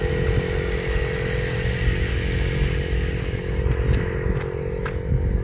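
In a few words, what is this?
motor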